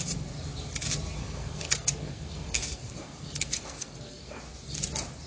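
A kitchen knife slicing through a raw onion held in the hand: short crisp cuts at irregular intervals, some in quick pairs.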